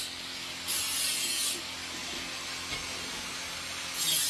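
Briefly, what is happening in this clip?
Rough scraping and rushing noise as an iron rod stirs and drags through molten aluminium and dross in a charcoal-fired furnace.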